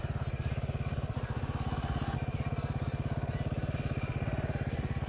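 SWM enduro dirt bike's single-cylinder engine idling steadily, with a fast, even thumping beat.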